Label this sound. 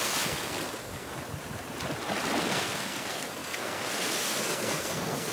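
ocean waves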